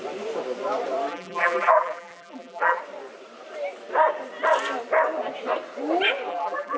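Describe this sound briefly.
A dog barking in short, separate barks, about eight spread irregularly through the run, mixed with a handler's short called commands.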